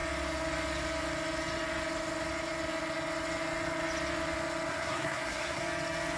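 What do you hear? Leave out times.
DJI Mini 2 quadcopter hovering and flying low, its four propellers making a steady high-pitched buzzing whine.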